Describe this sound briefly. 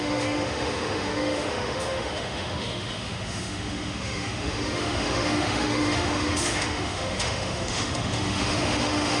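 Heavy trucks' diesel engines running on a steep hill road.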